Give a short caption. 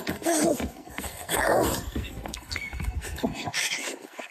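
Rumble and rubbing noise on a handheld phone's microphone as it is swung about in the open air, with a few short whining yelps.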